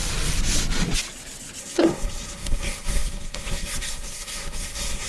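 Sandpaper on a hand sanding block rubbed back and forth over a wooden chair, in irregular rasping strokes that scuff up the old finish. A short squeak comes a little over one and a half seconds in.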